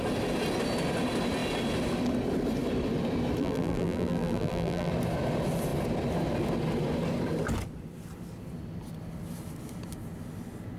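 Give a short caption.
Coal train gondolas rolling past, with a steady rumble and wheel clatter over the rail joints.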